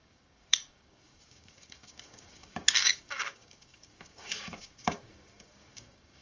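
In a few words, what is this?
finger tapping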